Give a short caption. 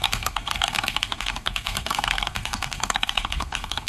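Fast, continuous typing on a stacked acrylic Alice-layout mechanical keyboard with lubed FEI Matcha switches and GMK doubleshot ABS keycaps: a dense stream of keystroke clacks.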